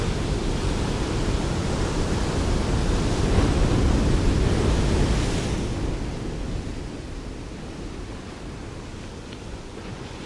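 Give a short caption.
Ocean surf washing onto a beach.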